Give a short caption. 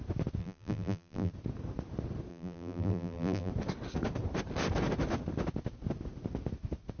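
Gusty wind buffeting a phone microphone.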